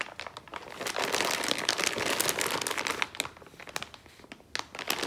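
Clear plastic parts bags crinkling and rustling as they are handled, in two spells with a short lull about four seconds in.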